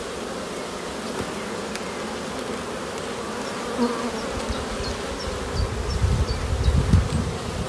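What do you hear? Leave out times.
Honeybees buzzing steadily around an open hive while its frames are lifted out.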